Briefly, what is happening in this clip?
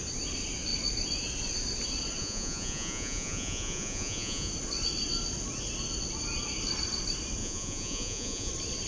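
Tropical rainforest ambience from camera-trap microphones: a steady high insect drone in several layered tones.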